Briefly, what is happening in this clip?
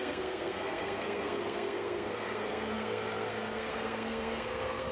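JR Central 211-series electric train moving off, its motor and gear whine rising steadily in pitch over the rumble of wheels on rail as it gathers speed.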